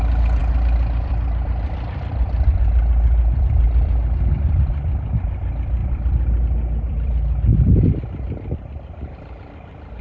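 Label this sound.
jet engine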